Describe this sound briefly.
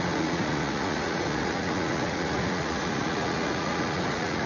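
CNC router spindle running and cutting an aluminum composite (Alupanel) sheet, with its dust extraction drawing air through the hose. The result is a steady, unbroken machine noise.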